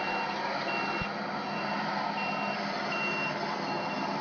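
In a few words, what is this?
reversing alarm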